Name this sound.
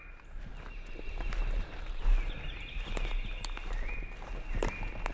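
footsteps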